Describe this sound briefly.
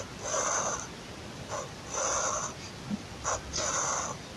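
Black felt-tip marker drawing on paper.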